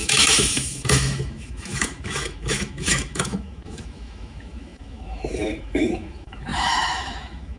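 Aluminium coffee bottle being handled and opened. A loud crackle comes about half a second in, then a run of sharp clicks as its screw cap is twisted open, with softer handling noises later.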